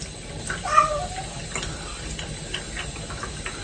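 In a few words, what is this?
vocal call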